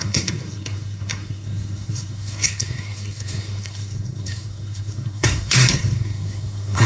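Two pairs of water pump pliers gripping and tightening the brass nut where a braided flexi tap connector joins a copper pipe: a few light metallic clicks, then a sharp clack about five and a half seconds in and another near the end, over a steady low hum.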